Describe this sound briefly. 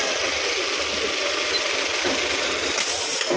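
Singer 299U industrial buttonhole sewing machine running with a steady mechanical whir.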